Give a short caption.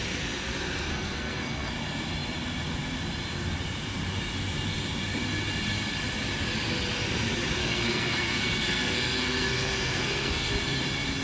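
Avanti West Coast Class 390 Pendolino electric train running slowly along the platform.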